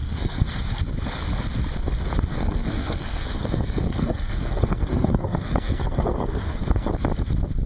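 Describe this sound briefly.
Wind buffeting the microphone over water rushing and splashing along the hull of a Hobie Adventure Island sailing kayak moving fast under sail. The sound is a loud, steady rushing with a heavy low rumble.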